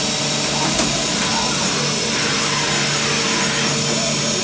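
Steady machine hum and hiss of a powered-up Mazak INTEGREX 200-IV CNC mill-turn lathe standing idle, not cutting, with several steady tones running through it.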